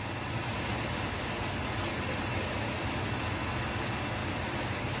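Steady hissing noise of a stainless steel pan of rice, vegetables and water heating on a stovetop burner, with a low steady hum underneath.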